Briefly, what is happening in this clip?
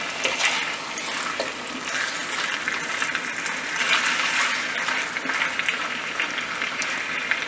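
Raw chicken pieces sizzling steadily in hot oil in a non-stick wok, fried on fairly high heat to dry off their juices. Now and then a silicone spatula stirs them, adding a few scraping, shuffling sounds.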